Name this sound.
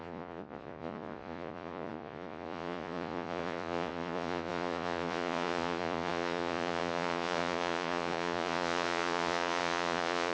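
wind noise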